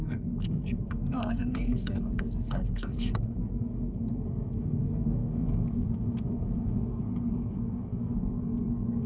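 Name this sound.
car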